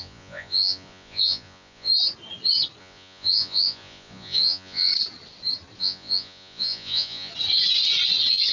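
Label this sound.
bird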